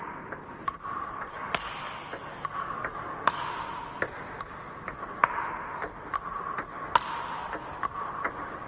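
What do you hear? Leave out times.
Table tennis rally in a multi-ball drill.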